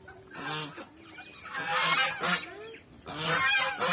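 Domestic fowl calling in several short bursts, loudest about two seconds in and again near the end.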